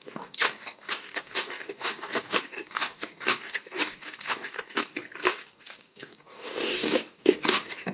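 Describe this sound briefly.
Close-miked eating sounds.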